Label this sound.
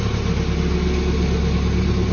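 boat engine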